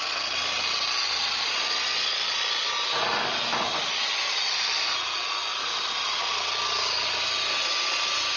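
Corded polisher with a wool buffing pad running steadily at its lowest speed setting, the pad rubbing polish into a boat's fiberglass gel coat.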